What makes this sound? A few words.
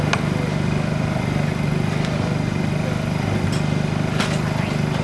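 dog splashing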